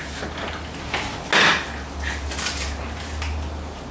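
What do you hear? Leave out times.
Folding beach trolley's steel handle being worked by hand at its hinge joints: irregular metallic clicks and knocks, a few of them sharp, with rustling of the plastic wrap on the handle in between.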